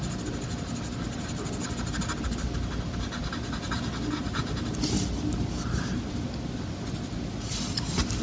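Blue colored pencil scratching faintly on paper in many quick shading strokes, a little louder near the end.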